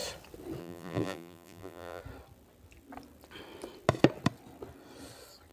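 Close-up wet, sticky squishing of a hand mixing rice with pork curry on a plate, with a cluster of sharp clicks a little past the middle.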